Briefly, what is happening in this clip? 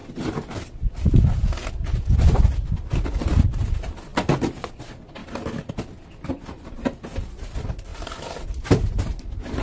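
Cardboard box being cut with scissors and a box cutter: irregular crunching and scraping cuts through the corrugated board, with knocks and rustles as the box is handled.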